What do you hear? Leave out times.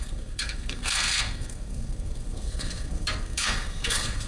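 Irregular metallic clicks and knocks of hand tools working on the metal hardware of an overhead door.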